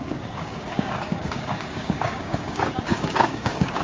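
A horse's hoofbeats on the sand arena footing, growing louder as it comes close past the microphone in the second half.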